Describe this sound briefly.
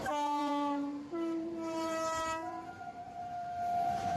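Electric locomotive's horn sounding a series of blasts that alternate between pitches, over the growing rumble and wheel noise of the approaching train.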